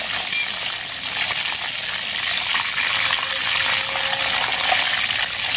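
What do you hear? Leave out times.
Green leaves deep-frying in hot oil in an iron kadai: a loud, steady sizzle that runs on as they are stirred with a perforated metal skimmer.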